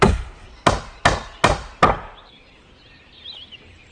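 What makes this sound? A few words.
axe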